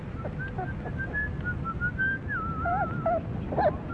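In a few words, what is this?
whistling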